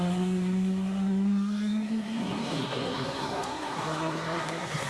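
Lamborghini Murciélago LP670-4 SuperVeloce's V12, fitted with a Reiter exhaust, accelerating hard: the engine note climbs, drops about two seconds in and climbs again, then drops and rises once more near the end.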